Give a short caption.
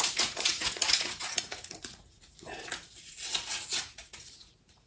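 A hot chocolate mix packet being opened.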